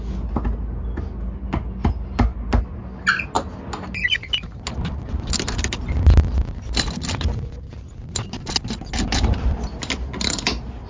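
Socket ratchet and socket driving M10 coach screws into a railway sleeper: a run of irregular sharp metal clicks and clinks, busier from about halfway through.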